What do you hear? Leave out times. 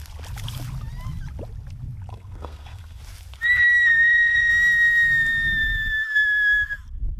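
Wind rumbling on the microphone and water splashing as a hooked lake trout is grabbed by hand at the water's edge.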